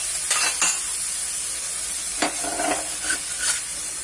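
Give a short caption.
Shrimp and pork sizzling in a frying pan, with a steady high hiss, while a metal utensil scrapes and clinks against the pan as they are stirred.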